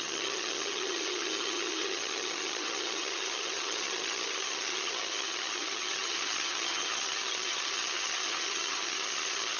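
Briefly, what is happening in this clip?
Kenwood kMix food processor motor running steadily at speed, blending aquafaba, vinegar, salt and Dijon while oil is slowly drizzled in to form mayonnaise.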